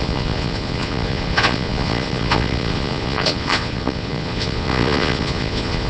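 A few sharp clicks and knocks of metal hardware as a tractor snow cab's frame is handled and fitted, the loudest two close together a little past halfway, over a steady low rumble.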